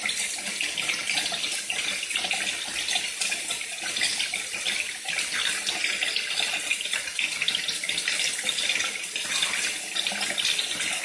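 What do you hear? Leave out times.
A stream of cold water pouring into a pot of hot water to cool hard-boiled eggs.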